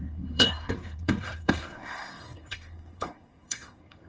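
Eating by hand from a stainless steel plate: scattered small mouth clicks and smacks of chewing and licking fingers, with a light ringing clink on the plate about half a second in.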